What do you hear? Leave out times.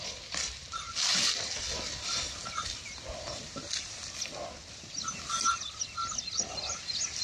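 A pair of bullocks pulling a wooden plough through a sugarcane field: rustling of cane leaves, hooves and the ploughshare scraping through soil, with small ticks and crackles throughout.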